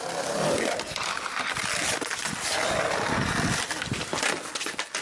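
Skateboard wheels rolling fast over concrete, a continuous rough rumble broken by sharp clacks and knocks of the board, the loudest about four seconds in as the skater bails and hits the ground.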